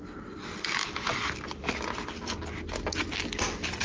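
Fixed-blade knife sliding into a nylon sheath, with soft scraping and fabric rustling as it is worked in, then one sharp click near the end as the sheath's retention-strap snap is pressed shut.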